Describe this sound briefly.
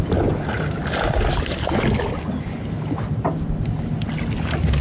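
A hooked bass thrashing and splashing at the surface beside the boat as it is reeled in, heard as several short bursts of splashing.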